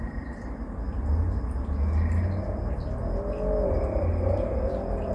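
Summer night ambience: a steady high insect chorus over a low rumble, joined about two and a half seconds in by a wavering, rising-and-falling call that fades out near the end.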